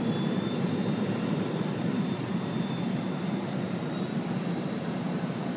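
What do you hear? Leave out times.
Steady airliner cockpit noise on final approach: a dense rush of airflow and engine noise, with thin engine whines that drift slowly up and down in pitch.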